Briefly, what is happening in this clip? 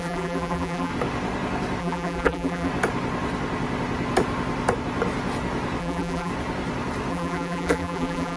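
Meat cleaver chopping raw chicken on a thick wooden log chopping block: irregular sharp thwacks, sometimes two or three in quick succession, over a steady background hum.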